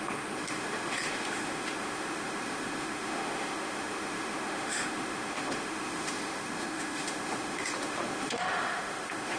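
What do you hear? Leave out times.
Scattered light clicks and taps of a finned transmission cooler and its hose fittings being handled against the front of a radiator.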